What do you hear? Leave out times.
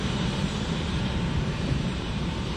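Qantas Airbus A380's Rolls-Royce Trent 900 turbofan engines running at taxi power as the airliner rolls past, a steady jet rumble and whine.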